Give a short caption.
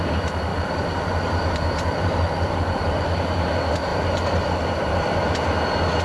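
A consist of EMD GP40 diesel-electric locomotives rolling slowly past close by, their 16-cylinder two-stroke diesels running with a steady low drone and steady high whining tones.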